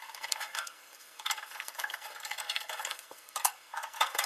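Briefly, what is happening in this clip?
A screwdriver backing screws out of a welder's sheet-metal case.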